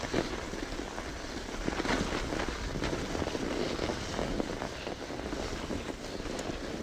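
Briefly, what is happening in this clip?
Mountain bike rolling fast down a snowy trail: a steady rushing noise from the tyres on snow, mixed with small irregular rattles and knocks of the bike over the bumps.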